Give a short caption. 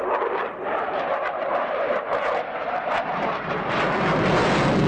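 Jet noise from a Sukhoi Su-27P's two AL-31F turbofan engines in flight.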